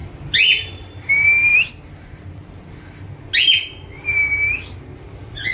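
Cockatiel whistling a repeated two-part phrase, twice: a sharp falling note, then a longer steady whistle that turns upward at its end. A shorter warbling call follows near the end.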